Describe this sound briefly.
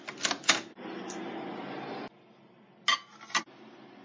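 Inverter microwave oven being loaded and started: a few knocks and clunks of the plate going in and the door shutting.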